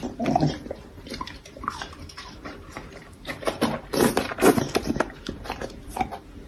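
A bull terrier biting and chewing a piece of watermelon: soft, wet crunching bites in small clusters, busiest about three and a half to five seconds in.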